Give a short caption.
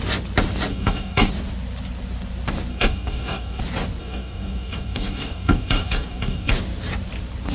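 Chalk writing on a blackboard: irregular sharp taps and short scratches as letters are chalked, over a faint steady low hum.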